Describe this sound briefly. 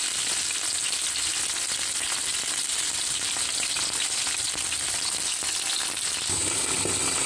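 Food sizzling as it fries in hot oil in a frying pan.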